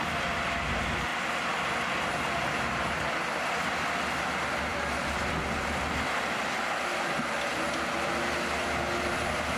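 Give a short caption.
SHANTUI DH17 crawler bulldozer working: its diesel engine running under load and its steel tracks moving as the blade pushes a pile of rock and soil, a steady heavy machine noise.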